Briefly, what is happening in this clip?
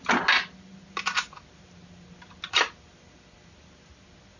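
A Lee Auto-Prime hand priming tool clicking and Hornady .308 Winchester brass cases clinking as large rifle primers are seated by hand. About six separate sharp clicks and clacks.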